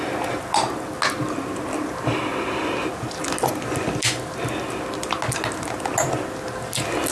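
Wooden spatula stirring sticky, partly activated slime in a glass bowl as borax activator is mixed in: scattered wet clicks and squelches at irregular intervals, with two sharper pops about a second in and near the middle.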